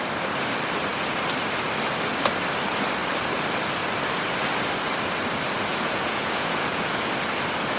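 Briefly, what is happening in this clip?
Steady rush of a fast-flowing river running over rocks.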